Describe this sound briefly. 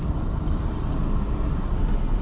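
A car driving along a paved road, heard from inside the cabin: a steady low rumble of engine and road noise.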